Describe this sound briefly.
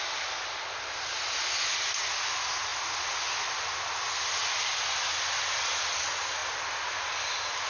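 Steady, loud rushing noise with no clear pitch, swelling and easing a little.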